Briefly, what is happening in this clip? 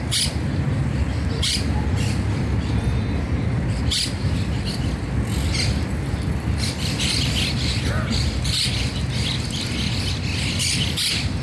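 Birds chirping.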